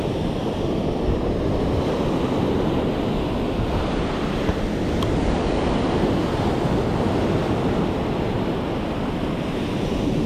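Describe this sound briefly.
Ocean surf breaking and washing up the beach, a continuous rushing that swells and eases as each wave comes in, with wind rumbling on the microphone.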